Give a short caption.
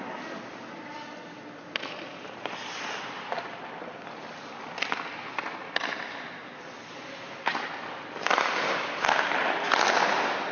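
Ice hockey goalie's skates scraping and carving across the ice, and his leg pads knocking down onto it, as he drops into the butterfly and pushes back up: several hissing scrapes with sharp knocks among them.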